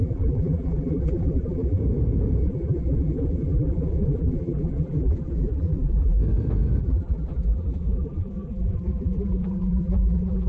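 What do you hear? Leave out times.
Cabin noise of a Boeing 717 on its landing rollout: a steady low rumble, with the whine of its rear-mounted Rolls-Royce BR715 turbofans holding steady.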